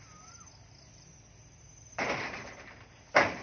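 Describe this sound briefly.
Tokay gecko calling.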